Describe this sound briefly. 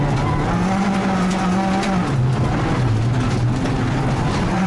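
Rally car engine heard from inside the cabin, pulled hard up through the revs and dropping back at each gear change or lift, over and over. Loose gravel crackles and rattles under the car on a gravel stage.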